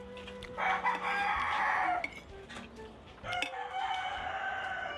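A rooster crowing twice, each crow about a second and a half long, with a few faint clinks of cutlery on a plate near the start.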